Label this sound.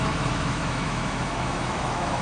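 diesel engine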